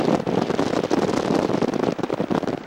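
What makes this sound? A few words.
car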